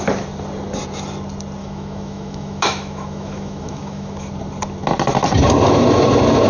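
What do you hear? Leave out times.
Beko WDC7523002W washer-dryer control panel beeping as its buttons are pressed.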